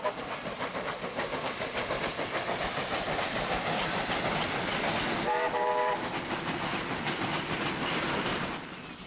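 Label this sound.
steam locomotive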